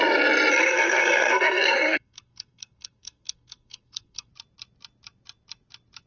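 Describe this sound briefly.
A short swish.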